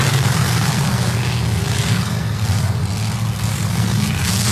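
Engines of several demolition-derby cars running hard together, a loud, rough, continuous rumble.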